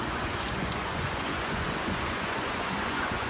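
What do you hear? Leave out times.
Steady wash of sea surf on a sandy beach, with wind buffeting the microphone and a few faint clicks.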